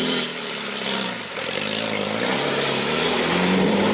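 Land Rover Defender engine revving hard as the truck drives down into a deep mud hole. The revs rise at the start, drop about one and a half seconds in, then climb again near the end.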